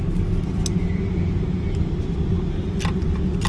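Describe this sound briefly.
Scattered small metallic clicks and taps of pliers on a brass air-line fitting and nut as it is tightened, over a steady low mechanical rumble.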